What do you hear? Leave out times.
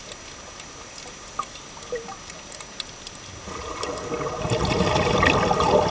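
A scuba diver breathing slowly through a regulator underwater.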